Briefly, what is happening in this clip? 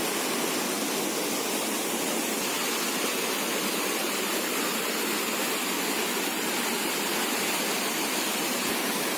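Wide, low waterfall of muddy water spilling over a ledge into churning white water: a steady, unbroken rush of falling water.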